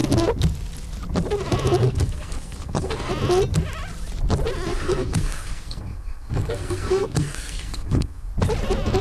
Sound effects > Vehicles
Ford 115 T350 - Windscreen wipers (wet)
115, Ford-Transit, August, France, A2WS, Single-mic-mono, Vehicle, 2003-model, Old, Van, 2003, Ford, T350, Tascam, SM57, FR-AV2, 2025, Mono